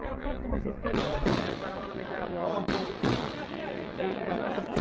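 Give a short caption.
Aerial firework shells bursting: about six sharp bangs at uneven intervals, two of them in quick pairs.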